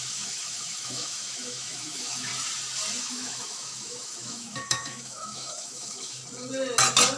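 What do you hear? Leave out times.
Metal spatula scraping and knocking against an iron kadai as a watery curry is stirred, over a steady hiss of the freshly added water simmering.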